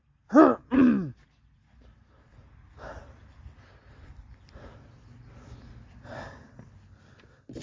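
A man's voice makes two short wordless sounds with falling pitch about half a second in, then only faint, irregular rustling while he moves about.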